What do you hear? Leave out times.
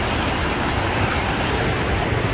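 Steady rush of a storm-swollen river in flood, brown water pouring over a weir.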